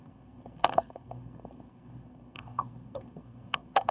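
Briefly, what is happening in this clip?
Fishing rod and reel being worked while a hooked striped bass is reeled in: irregular sharp clicks and knocks of the reel, rod and gear over a low steady hum.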